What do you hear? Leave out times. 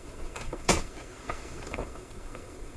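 Scattered light clicks and knocks of things being handled.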